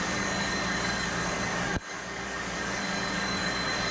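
Steady engine-room noise of a ship under way, dominated by the running Wärtsilä RT-flex82T seven-cylinder low-speed two-stroke main diesel, with a few steady machine tones through it. A sharp click about halfway through, after which the noise drops briefly and builds back up.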